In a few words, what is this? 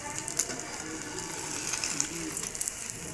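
frying food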